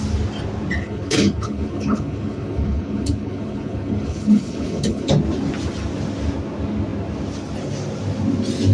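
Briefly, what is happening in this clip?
Elevator car travelling, a steady low rumble with occasional clicks and knocks.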